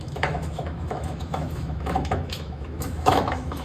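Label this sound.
washer drain filter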